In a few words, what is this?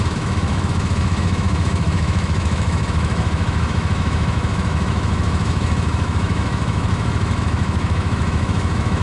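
tractor engine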